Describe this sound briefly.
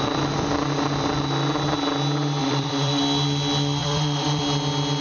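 Electric motors and propellers of a multirotor drone, heard through its onboard camera: a steady, loud buzzing whine whose pitch shifts up and down as the throttle changes, with a few brief dips.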